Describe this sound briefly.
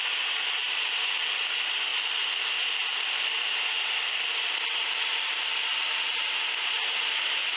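Homemade engine-driven bandsaw sawmill cutting through a log: the blade runs steadily in the wood over the steady running of the mill's small engine under load.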